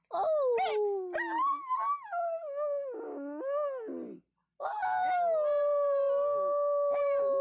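A dog howling: a run of wavering howls that rise and fall in pitch, then one long steady howl of about three seconds, and a shorter falling howl near the end.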